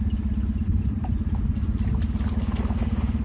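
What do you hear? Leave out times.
Boat's outboard motor running steadily at low speed, an even low hum.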